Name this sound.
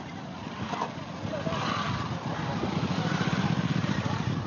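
ambient noise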